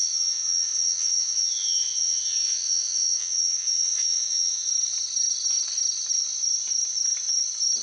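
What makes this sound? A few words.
titi monkey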